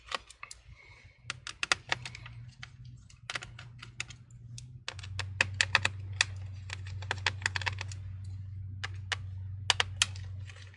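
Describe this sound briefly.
Small Phillips screwdriver removing the tiny screws that hold a laptop battery, with many irregular sharp clicks and ticks of metal on metal.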